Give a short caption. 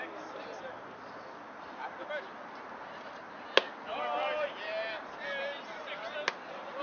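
Indistinct calling and chatter from players and spectators.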